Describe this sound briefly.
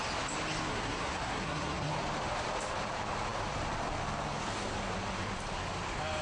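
Steady road traffic noise from passing vehicles, with faint indistinct voices underneath.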